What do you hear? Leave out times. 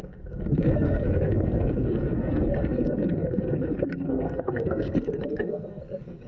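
Scuba diver breathing underwater through a regulator.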